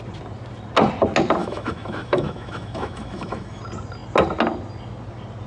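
A dog's paws and claws knocking and scraping on wooden deck boards as it turns quickly: a cluster of sharp knocks about half a second in, scattered smaller ones, then another pair of knocks a little before the end.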